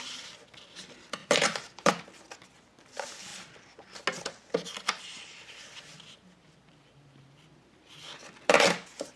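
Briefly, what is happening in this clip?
Paper being handled and torn against a scalloped-edge tearing ruler: several short, loud rustling and tearing noises, mixed with hard knocks as the ruler is set down and shifted on the table.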